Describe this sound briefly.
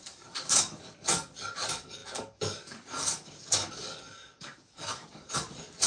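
Hand tool scraping and shaving the edge of a wooden axe-handle blank.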